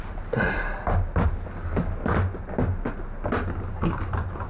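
A plastic cat carrier is set down on a wooden floor and its lid is unclipped and opened: a string of sharp knocks and clicks, about six in four seconds, the loudest about one and a half seconds in.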